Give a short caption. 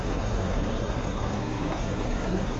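Near quiet: room tone and recording hiss.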